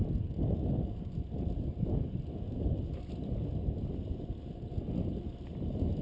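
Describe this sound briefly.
Wind buffeting the microphone of a GoPro ridden on a fixed-gear racing bicycle at speed: a loud, uneven low noise that swells and fades.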